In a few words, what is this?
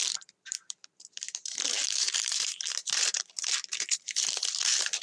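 foil wrapper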